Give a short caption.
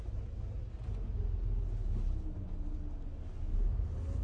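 Volvo B7TL double-decker bus's six-cylinder diesel engine and transmission heard from inside on the top deck.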